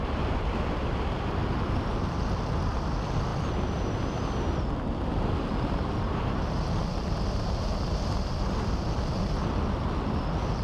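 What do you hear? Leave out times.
Steady loud wind rushing over the camera microphone during a parachute canopy descent.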